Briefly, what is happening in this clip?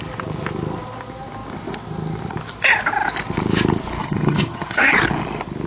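Domestic cat purring close to the microphone, a steady low rumble throughout, with short sharp clicks now and then.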